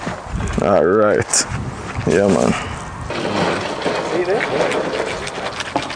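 A man's voice making two short wordless sounds, about one and two and a half seconds in. After that comes quieter handling and cutting as a knife works through a raw bird laid on a slab of green coconut.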